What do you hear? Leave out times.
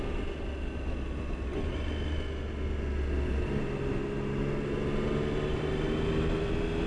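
Motorcycle engine running at road speed under a dense low rumble of wind and road noise.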